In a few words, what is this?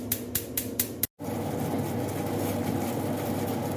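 gas stove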